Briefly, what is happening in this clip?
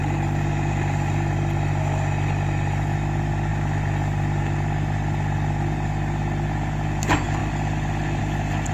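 Massey Ferguson GC1710 sub-compact tractor's three-cylinder diesel engine running steadily while its backhoe digs out a tree stump.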